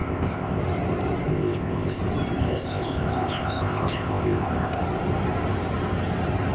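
Steady jet noise from a Boeing KC-135R Stratotanker's four CFM56 (F108) turbofan engines as the tanker rolls out along the runway after landing.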